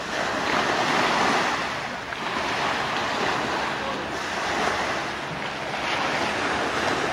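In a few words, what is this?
waves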